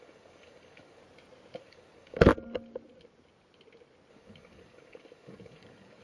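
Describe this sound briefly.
Underwater sound.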